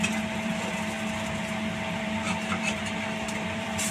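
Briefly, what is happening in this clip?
A rice-flour ghavan cooking on a cast-iron tawa: faint sizzling, with a few light scrapes and taps of a steel spatula against the pan, over a steady mechanical hum.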